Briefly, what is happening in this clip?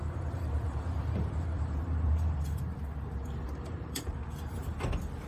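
Cummins 6BTA turbo-diesel inline-six of a 1999 Ottawa Commando 30 yard truck idling steadily.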